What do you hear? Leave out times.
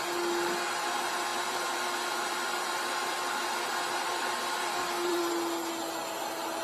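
Clicks and clatter of plastic hose fittings being handled.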